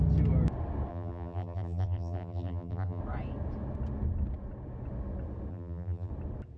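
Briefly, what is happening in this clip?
Car running on the road, heard from inside the cabin.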